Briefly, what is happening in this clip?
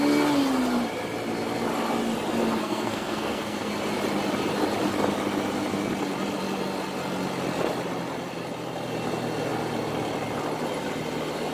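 Motorcycle engine running under a rider, with wind noise over the microphone.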